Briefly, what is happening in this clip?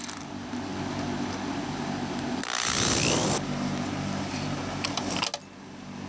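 Electric hand drill boring pilot holes through flattened 4-gauge copper ground wire into a wooden board. It runs in two bursts.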